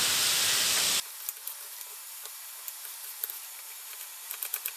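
Grated carrots frying in sunflower oil in a pan, a steady sizzling hiss that cuts off abruptly about a second in. After it, faint sharp clicks of a knife slicing peeled zucchini on a wooden cutting board, coming more often near the end.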